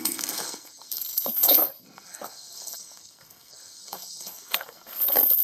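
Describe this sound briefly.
Plastic bags and bubble wrap crinkling, with loose steel parts and a chain clinking, in irregular bursts as parts are unwrapped.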